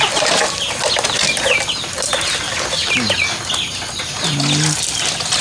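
Native chickens feeding, with short low clucks and high chirps from the young birds, plus a few sharp ticks in the first second and a half.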